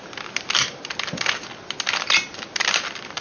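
Plastic 3x3 speed cube being turned by hand: a series of quick clacking layer turns, about two a second, as a last-layer corner-permutation algorithm is executed.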